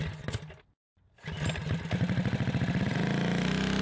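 Engine running in edited bursts: it is cut off for a moment about a second in, then picks up again and revs up to a steady high drone near the end.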